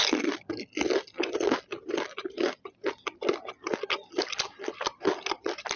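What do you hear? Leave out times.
Crisp fried golgappa (panipuri) shells being bitten and chewed close to the microphone: dense, irregular crunching.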